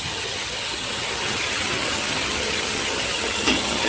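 Vegetables frying in a steel kadai over a gas flame, sizzling steadily. A light clink of the spatula against the pan comes near the end.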